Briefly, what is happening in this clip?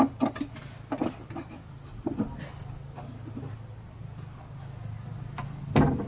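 Wooden boards and beams knock and clatter as they are handled and fitted, over a steady high insect trill.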